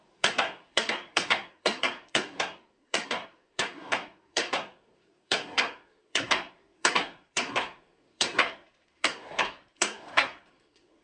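Electric come-along hoist lifting a motorcycle's front end by a strap: a steady run of sharp clicks, about two a second, each ringing briefly.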